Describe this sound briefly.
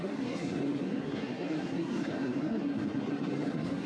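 BNSF intermodal freight train rolling past, its cars and wheels on the rails making a steady loud noise with light clicking.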